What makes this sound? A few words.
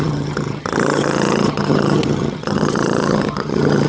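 cat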